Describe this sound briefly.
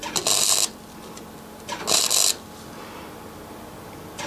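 Gasless flux-core MIG welder arcing in two short crackling bursts, laying tack welds on thin car-body sheet metal.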